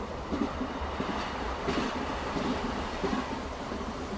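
BLS passenger train heard from inside the coach: the wheels knock over rail joints in pairs about every two-thirds of a second over a steady low running rumble. The joints come close together because this stretch near Eggerberg is laid with very short rails.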